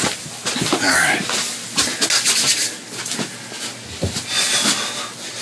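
Scattered soft knocks and rustles as a phone camera is handled and set in place, with one sharper click about two seconds in, then bare feet moving on carpeted stairs.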